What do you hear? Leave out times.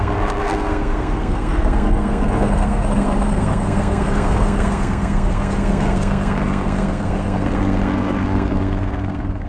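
Bell AH-1Z Viper attack helicopters running loud and steady as they lift off and fly past, rotor and turbine together.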